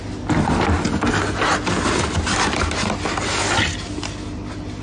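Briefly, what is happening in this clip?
Plastic parts and cardboard packaging of a boxed paint sprayer being handled, rustling with clusters of clicks and knocks.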